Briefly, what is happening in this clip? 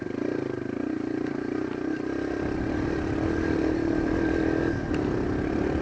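Yamaha dirt bike engine running, heard from the rider's chest, its pitch rising and falling with the throttle.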